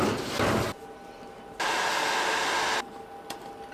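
Two knocks from the metal case of a server rack battery as it is handled and set in place, then a steady hiss lasting about a second that starts and stops abruptly.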